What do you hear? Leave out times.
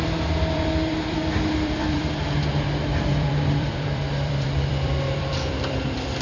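Seibu 2000 series electric train running, heard from inside the car: a steady rumble of wheels on rail under a traction-motor hum whose tones drift up and down.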